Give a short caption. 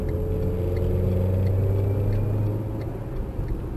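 Renault Clio RS 1.6-litre turbo four-cylinder heard from inside the cabin at racing pace, its engine note climbing in pitch under acceleration and dropping back at gear changes and braking, over steady road and tyre rumble.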